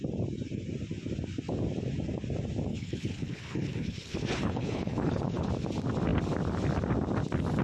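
Gusty storm wind buffeting the phone's microphone in uneven low rumbles, growing stronger and harsher about halfway through.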